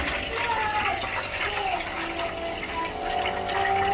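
Water from a Maytag front-load washer's drain hose pouring in a steady stream into a shallow pan, splashing as the pan fills. The washer is being emptied by hand because it will not drain on its own (error code F9 E1).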